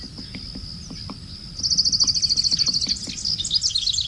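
Small songbirds singing: a loud, rapid high trill about two seconds in that lasts a little over a second, with softer high chirps around it.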